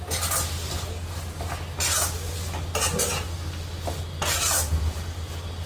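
Steel spoon stirring and scraping sweet vermicelli (seviyan) in ghee and milk around a nonstick pan, in four separate strokes about a second apart.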